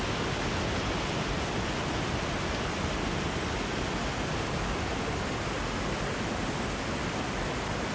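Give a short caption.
A swollen, fast-flowing rocky stream rushing and churning over boulders, a loud, steady rush of white water with no breaks.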